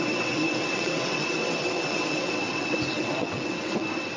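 Steady rush of air with a constant high whine and a lower hum: a parked Airbus A320's air-conditioning system running at the cabin door. A few light knocks come near the end.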